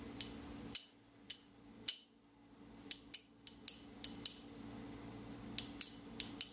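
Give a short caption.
A flashlight's switch clicking on and off in quick groups of sharp clicks, signalling SOS in Morse code, over a steady low hum.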